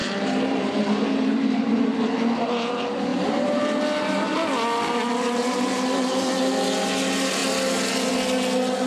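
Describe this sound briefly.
Several TC 4000 touring race cars running on the circuit at racing speed, their engine notes overlapping and rising and falling in pitch as they pass.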